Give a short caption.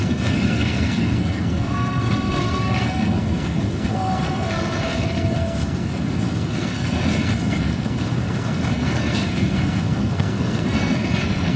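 Horn of a Siemens ER20 Hercules diesel-electric locomotive hauling a freight train.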